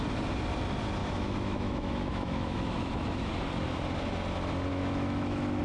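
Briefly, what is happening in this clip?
Motorcycle engine running steadily on the move, its note drifting up and down a little.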